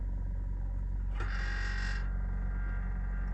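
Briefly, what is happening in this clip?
Cassette gas stove burner running steadily under an aluminium kettle, a low rumble with faint tones from the heating kettle.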